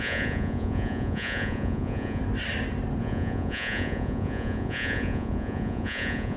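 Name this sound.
breathing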